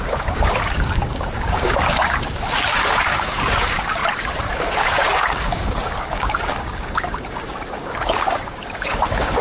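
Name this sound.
water waves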